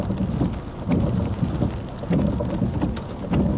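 Rain and thunderstorm noise with a steady low rumble under a supercell, swelling louder three times at even intervals of a little over a second.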